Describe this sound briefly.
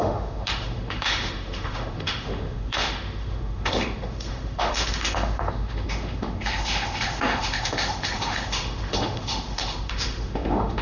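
Backgammon checkers clicking and tapping as they are moved and set down on the board.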